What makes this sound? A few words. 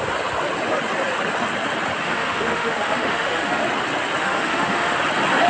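stream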